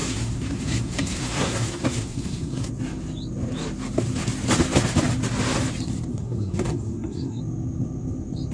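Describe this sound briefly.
Live mealworms being scooped from a wooden tray with a plastic scoop and poured into a plastic bucket.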